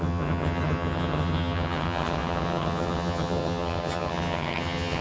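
Wind buffeting the microphone with a low rumble, over the steady wash of surf breaking on the beach.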